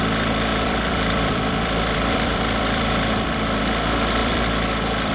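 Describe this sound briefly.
Johnson/Evinrude 15 hp outboard motor running steadily in a test tank, its lower unit churning the water.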